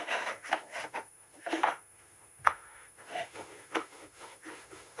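A small brush and a hand rubbing furniture oil into a carved wooden cuckoo clock case in a run of short strokes. A sharp knock comes about two and a half seconds in, and a smaller one about a second later.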